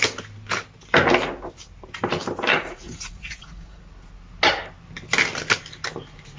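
Tarot cards being shuffled and handled: a handful of short, sharp rustles and snaps with pauses between them, the loudest a little after half a second in and near four and a half seconds in.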